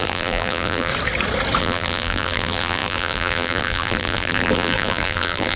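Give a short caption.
Shallow creek water trickling steadily over rocks, with a few brief sharp clicks and knocks scattered through it.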